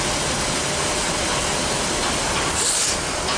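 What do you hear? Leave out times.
Steady loud rushing roar of an airport apron.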